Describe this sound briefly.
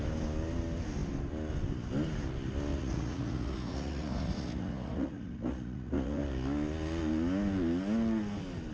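Motocross bike engine heard from the rider's helmet, revving up and falling back over and over as the rider accelerates, shifts and rolls off through the track's turns and jumps.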